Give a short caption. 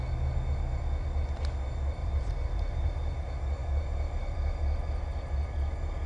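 Idling EMD SD40-2 diesel locomotives, their 16-cylinder two-stroke engines making a steady low rumble.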